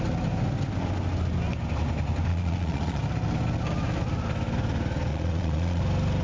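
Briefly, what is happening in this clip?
Small engine of a tuk-tuk running steadily as it drives along, heard from inside its open cab.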